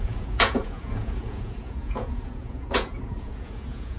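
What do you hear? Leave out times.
Steady low rumble inside a moving gondola cabin.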